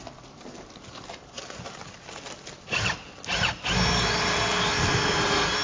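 Cordless drill working in a wooden railroad tie: two short trigger blips about three seconds in, then a steady whine for about two and a half seconds before it stops.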